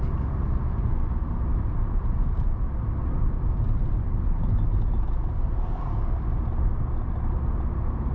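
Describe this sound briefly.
A Ford car driving, heard from inside the cabin: a steady low rumble of engine and road noise.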